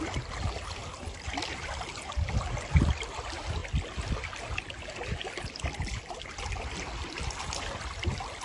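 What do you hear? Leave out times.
Wind buffeting a phone microphone in gusty low thumps, over small waves lapping on a stony loch shore.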